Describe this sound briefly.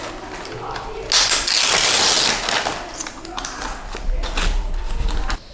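Dried leaves crackling and crinkling as hands fold and press them around a sweet potato.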